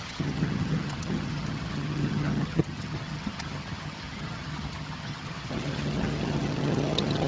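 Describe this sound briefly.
Steady rain falling.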